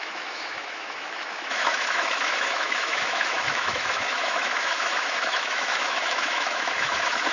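Running creek water, a steady rushing hiss that jumps suddenly louder about a second in.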